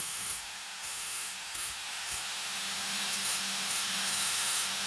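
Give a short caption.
Electric power tool running under load over a harsh, hissing rasp.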